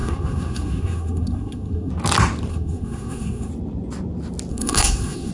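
Kitchen scissors cutting through seaweed-wrapped glass-noodle rolls twice, each snip a short, sharp crunch of the dry nori, about two and a half seconds apart.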